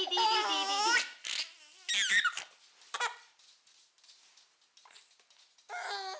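A baby of about five months laughing and squealing in high-pitched bursts while being tickled: a long run of laughter in the first second or so, shorter bursts after, a quieter gap, and another squeal near the end.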